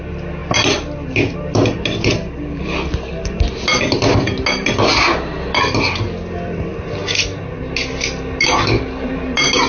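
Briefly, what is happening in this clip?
Two metal forks clinking and scraping against a ceramic bowl as they toss a soft filling of vermicelli and fish. The taps come in quick, irregular runs, busier in a couple of spells.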